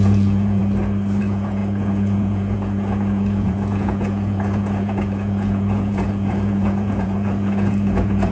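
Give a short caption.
Front-loading washing machine washing a load: a steady low motor hum as the drum turns, with wet clothes tumbling and rattling inside.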